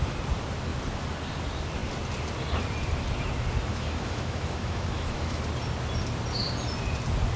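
Outdoor background: a steady low rumble with a few faint, short bird chirps scattered through it.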